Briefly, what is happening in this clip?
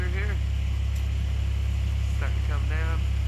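Vermeer mini skid steer's engine running steadily.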